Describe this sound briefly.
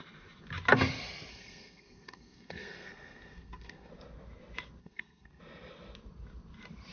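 Handling noise of a rubber hose being pushed and pulled through a rubber grommet in a motorcycle air cleaner backing plate.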